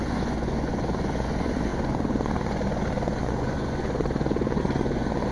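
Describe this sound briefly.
Helicopter running on the ground with its rotor turning.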